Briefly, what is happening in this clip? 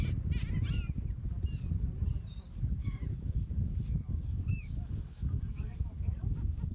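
Birds calling again and again, short high calls scattered through the whole stretch, over a heavy rumble of wind on the microphone.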